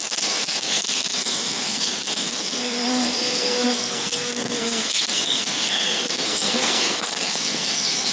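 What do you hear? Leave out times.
Rustling of grass and forest litter from walking and handling.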